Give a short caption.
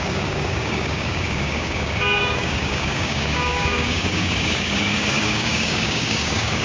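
Heavy rain pouring steadily on a street, with cars passing on the wet road and tyres swishing through water.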